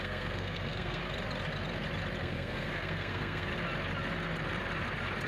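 Diesel farm tractor engines running steadily while pulling trolleys loaded with mud.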